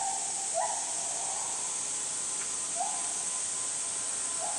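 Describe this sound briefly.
An animal's short calls, about a dozen, repeated at irregular intervals over a steady high hiss.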